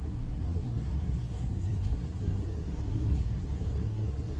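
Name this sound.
bus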